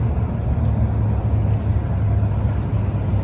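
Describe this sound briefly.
A 1/10-scale Rochobby Mashigan RC trail truck's electric motor and drivetrain running at crawling speed as it climbs through mud and dry grass: a steady low hum.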